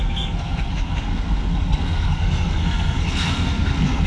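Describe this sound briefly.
WDM3A diesel locomotive, with its ALCO 16-cylinder engine, running through at speed with a heavy rumble that grows louder as it draws near and passes.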